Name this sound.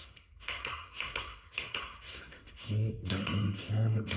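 spray bottle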